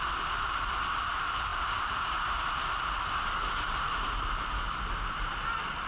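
Steady rushing of water under a raft tube sliding down a water-coaster flume, heard up close from the rider.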